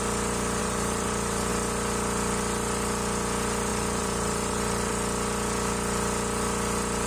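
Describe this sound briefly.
Hatlapa W 220 reciprocating air compressor running steadily under test: a constant mechanical hum with a fast, even beat.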